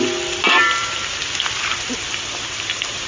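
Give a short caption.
Slotted metal spatula scraping and knocking against a thin steel wok as chopped garlic is stir-fried in oil, each stroke making the wok ring, over a frying sizzle.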